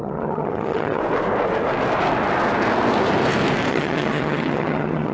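F-15K fighter jet's twin engines on afterburner during a low pass: a loud rushing jet noise that swells to a peak about two and a half to three and a half seconds in, then eases slightly near the end.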